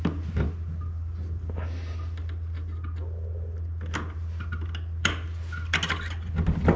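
A small screwdriver prying at the steel retaining ring of a Vespa clutch pack, giving a scatter of sharp metallic clicks and scrapes. The loudest cluster comes near the end as the ring works loose. A steady low hum runs underneath.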